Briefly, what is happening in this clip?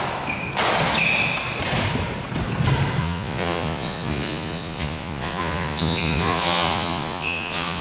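Badminton doubles rally in an echoing hall: rackets striking the shuttlecock again and again at an irregular pace, with feet thudding on the court floor and brief high squeaks of shoes.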